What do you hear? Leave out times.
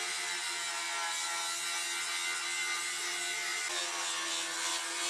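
Angle grinder grinding a steel bar held in a vise: a steady high whine with a grinding hiss.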